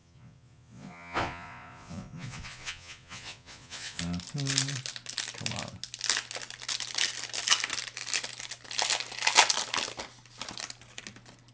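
The foil wrapper of a Panini Mosaic football card pack being torn open and crinkled by hand: a dense run of crackling that starts about one and a half seconds in and gets loudest near the end.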